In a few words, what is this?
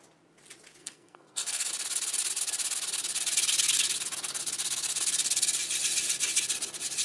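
sandpaper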